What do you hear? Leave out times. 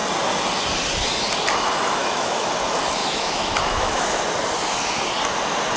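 Wieland IS-56 5.5 kW industrial vacuum cleaner running at full suction, with a steady loud rush of air as the floor nozzle and flexible hose suck up spilled material.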